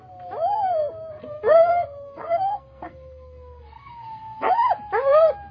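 Coyotes calling to one another: long howls that slowly fall in pitch, overlapping at first, with short yips over them. After a lull about two and a half seconds in, a new howl starts about three and a half seconds in, with two more yips near the end.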